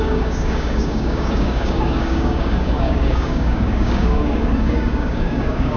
Got into Walmart from the parking and walked around inside.
I made this recording on july 15th, 2022, at 12:59 p.m.
I used a Tascam DR-05X with its built-in microphones and a Tascam WS-11 windshield.
Original Recording:
Type: Stereo
Entrando a Walmart desde el estacionamiento y caminando adentro.
Esta grabación la hice el 15 de julio 2022 a las 12:59 horas.
Guanajuato, México